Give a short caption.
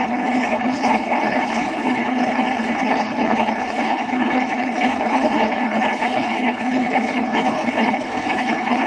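Detergent powder mixer machine running: its motor and drive give a steady hum with a few held tones, while the rotating paddle arms churn powder in the steel pan.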